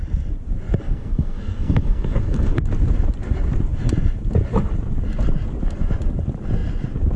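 Mountain bike riding over sand and rock, with wind buffeting the camera microphone in a steady low rumble, and frequent knocks and rattles from the bike as it rolls over bumps. The sound drops out briefly near the end.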